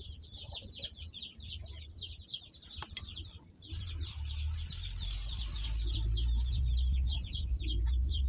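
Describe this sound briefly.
Chickens in the background: a continuous chorus of rapid high peeping and chirping.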